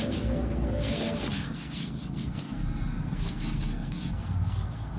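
Small paint roller rolling wet black bottom paint onto a fibreglass boat hull: a soft rubbing swish in quick repeated strokes, about two or three a second.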